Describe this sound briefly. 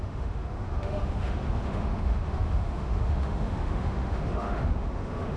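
In-cabin driving noise of a BMW M850i convertible on the move: a steady, loud rumble of engine, tyre and wind noise.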